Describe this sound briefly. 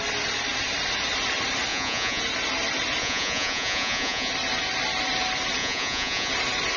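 Sawmill band saw running steadily, its blade cutting through a squared timber beam with a continuous whirring hiss.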